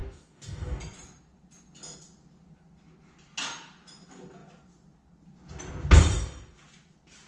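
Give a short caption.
A series of irregular knocks and bumps.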